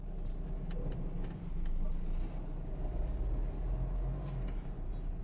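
Steady low rumble of a car driving, heard from inside the cabin, with a few light clicks about half a second in.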